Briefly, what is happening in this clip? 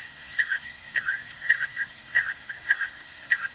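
European bee-eaters calling, a near-continuous chatter of short rolling chirps from several birds, with busier stretches at times.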